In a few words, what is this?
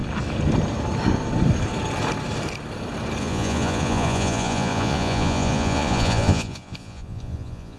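footsteps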